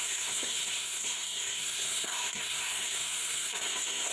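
Dried prawns sizzling in hot oil with turmeric and salt in a wok, a steady frying hiss, as a metal spatula stirs them and knocks against the pan a few times, most sharply near the end.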